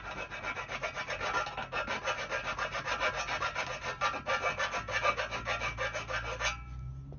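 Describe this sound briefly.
Hand file rasping over the cut ends of a motorcycle frame's square steel tubes, cleaning up the edges left by cutting off the old subframe: long runs of quick strokes broken by short pauses. An angle grinder winds down just as it begins.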